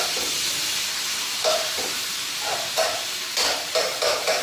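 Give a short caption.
Chicken and vegetables stir-frying in a wok on a gas hob: a steady sizzle under irregular scrapes and clatters of a utensil against the pan.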